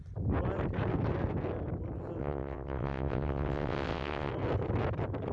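Steady wind buffeting the microphone, with crackling and rustling of tall grass where a Highland cow is grazing.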